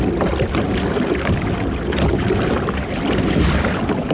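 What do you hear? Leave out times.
Water slapping and swishing against a fishing kayak's hull on choppy sea.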